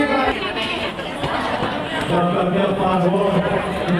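Several people chattering at once in a crowd, with one voice standing out more clearly in the second half.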